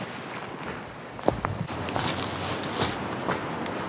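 Footsteps of a person walking over grassy ground: a run of irregular steps.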